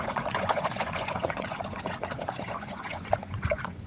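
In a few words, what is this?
water splashing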